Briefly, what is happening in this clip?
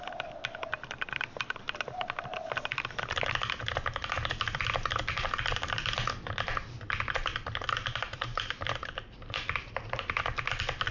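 Typing on custom-built 60% mechanical keyboards fitted with thick PBT and DSA-profile keycaps.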